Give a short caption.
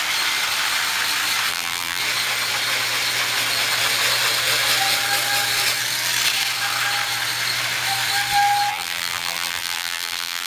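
Battery-powered Thomas & Friends TrackMaster toy trains running on plastic track: a steady whir of small motors and gears with a constant rattle.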